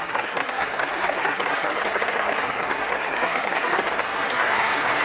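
A large crowd applauding, many hands clapping together in a dense, steady patter.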